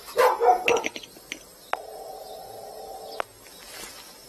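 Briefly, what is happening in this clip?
A dog barking in four short bouts of several quick barks each.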